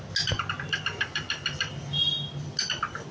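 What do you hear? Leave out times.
Cockatiel chattering.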